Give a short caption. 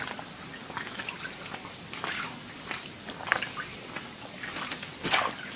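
A cat pawing and scratching at a bedspread: scattered soft scratches and rustles of the cloth.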